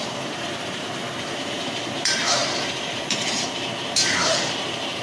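Metal ladle stirring thick creamy chicken gravy in a metal karahi, clanking against the pan four times about a second apart, over a steady hiss of cooking.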